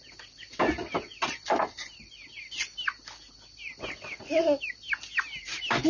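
Chickens: many short, falling, high-pitched peeps throughout, with a hen clucking a few times in the second half. A couple of sharp knocks about a half and one and a half seconds in are the loudest sounds.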